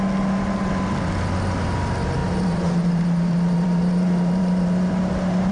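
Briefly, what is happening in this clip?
Engine of the vehicle carrying the camera, running steadily at road speed over constant wind and road rush.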